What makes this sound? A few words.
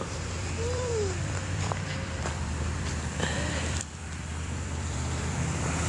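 vehicle engine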